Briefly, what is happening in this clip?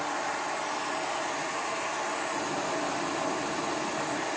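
BRS titanium backpacking stove burner lit on propane from a one-pound bottle through an adapter.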